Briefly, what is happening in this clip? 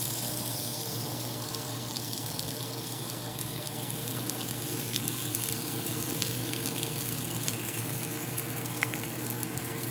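A small piece of bacon sizzling in a nonstick frying pan.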